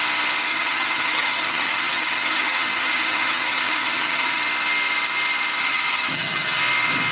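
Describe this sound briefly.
Tormach Duality CNC lathe on a PCNC 1100 mill turning an aluminium spike, taking short roughing passes: a steady machine whine with several held tones.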